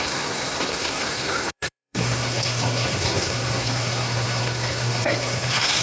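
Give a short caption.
Corn fritters deep-frying in hot oil: a steady sizzle with scattered pops and crackles.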